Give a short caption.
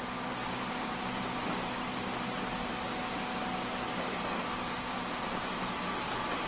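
Sound inside a JR East 719 series electric multiple unit.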